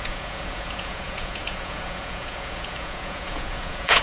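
Computer keyboard and mouse clicks: a few faint scattered clicks, then one sharp, louder click about four seconds in.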